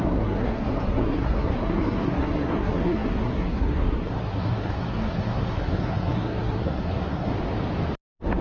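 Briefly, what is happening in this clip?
Wind rushing over the microphone of a camera riding on a moving electric bike.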